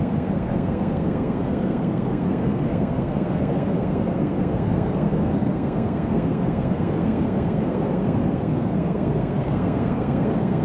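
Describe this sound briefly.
Robinson R44 helicopter in cruise flight, heard from a camera mounted outside the cabin: steady rotor and engine noise mixed with rushing wind.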